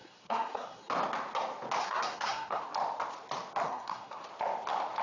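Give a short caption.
Hooves of a horse walking on a concrete stable floor.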